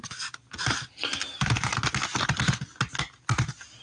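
Typing on a computer keyboard: a run of key clicks, sparse at first, quick and dense through the middle, then a few last strokes that stop just before the end.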